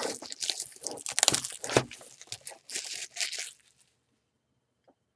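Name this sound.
shrink-wrap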